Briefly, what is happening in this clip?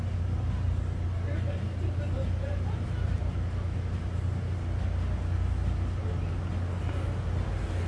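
Steady low rumble of background noise, even and unbroken, like distant traffic or running machinery.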